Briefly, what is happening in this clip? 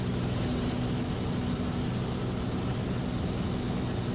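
Light high-wing plane in flight, heard from inside the cabin: a steady, loud drone of engine and propeller over rushing air.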